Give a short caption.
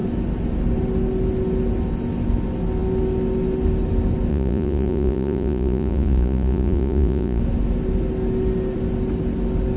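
Steady cabin noise of a jet airliner taxiing: a low engine rumble under two steady hum tones, the higher one swelling and fading at an even pace.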